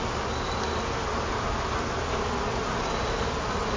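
Steady hum of honeybees around an open hive being fed.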